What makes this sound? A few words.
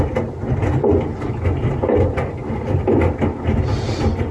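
washing machine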